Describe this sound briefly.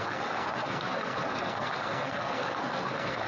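Shallow rocky stream running over and between stones, an even, steady rush of water.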